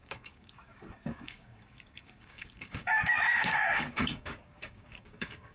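Scattered soft clicks and smacks of someone eating noodles, with a rooster crowing for about a second roughly three seconds in, the loudest sound here.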